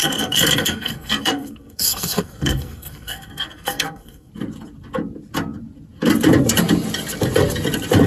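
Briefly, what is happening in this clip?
Hands fitting a flame sensor and its wiring in a gas furnace's burner compartment: scattered clicks and knocks of small metal parts being handled.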